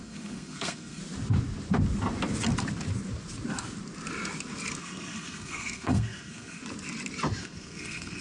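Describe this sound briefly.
Scattered knocks and clicks of people moving and handling gear in a small fishing boat.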